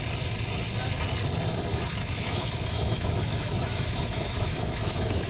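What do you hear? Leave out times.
Brazing torch flame hissing steadily at the capillary tube joint as it is brazed.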